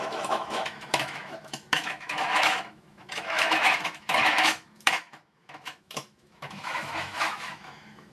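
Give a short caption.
Hard plastic sections of a Tech Deck transforming pipeline fingerboard ramp being handled and fitted together.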